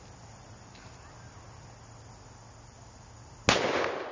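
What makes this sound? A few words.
revolver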